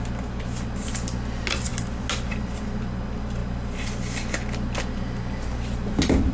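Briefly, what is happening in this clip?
Trading cards being handled and flipped through: faint scattered clicks and slides.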